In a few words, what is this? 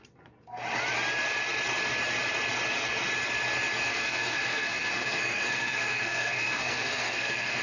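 hair dryer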